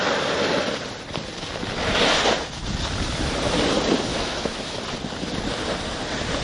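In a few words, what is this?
skiing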